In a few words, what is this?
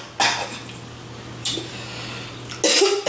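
cough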